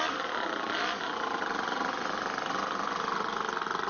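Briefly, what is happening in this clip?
Toyan FS-L200 two-cylinder four-stroke nitro model engine running in an RC crawler truck, revving up and down as it drives.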